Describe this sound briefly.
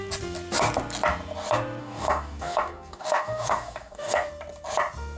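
Chef's knife cutting through Korean radish and striking a wooden cutting board.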